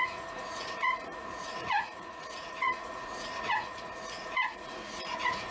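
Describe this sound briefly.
Drill press running a fly-cutter into the bore of an ironwood neck bearing.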